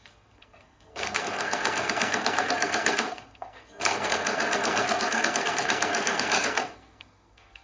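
Sewing machine stitching a seam along the edge of a fabric mask in two runs of rapid, even stitches, about two seconds then about three seconds, with a short stop between.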